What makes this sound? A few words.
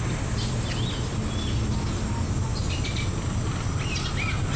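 bird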